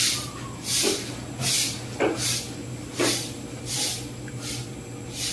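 A woman's near-silent laughter: breathy, hissing exhalations about once every three quarters of a second, over a low steady hum.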